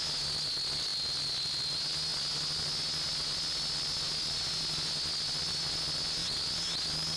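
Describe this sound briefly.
UDI U818A-1 quadcopter's motors and propellers, heard from the drone's own onboard microphone, giving a loud, high, steady whine. Its pitch wavers and dips briefly a few times.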